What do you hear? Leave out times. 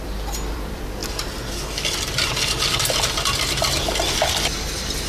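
Wire whisk stirring quickly in a stainless steel pot of milk, ground rice and just-added sugar, its wires scraping and clicking against the pot.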